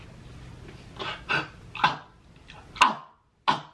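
A man's short mouth noises made with closed lips: about five brief smacks and murmurs spaced over a few seconds. The sharpest, a click-like smack, comes about three seconds in.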